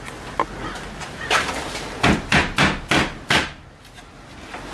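A single click, then five sharp knocks in quick succession, about three a second, as hands work at a car's plastic front bumper by the licence plate.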